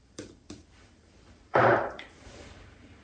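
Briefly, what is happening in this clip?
Shaving gear handled on a hard surface: a few light clicks.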